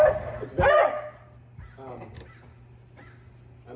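Pet dogs barking: two loud barks about a second apart at the start, then quieter sounds.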